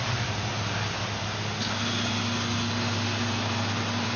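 Steady low mechanical hum, like a running motor; a short click about one and a half seconds in, after which a second, higher hum joins.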